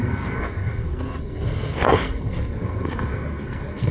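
Footsteps on a path, with a brief high thin tone a little over a second in and one short, louder noise about two seconds in.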